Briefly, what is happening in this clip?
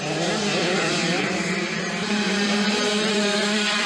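Several 85cc two-stroke dirt bikes racing, their engines revving up and down constantly as the riders work the throttle through the corners and straights.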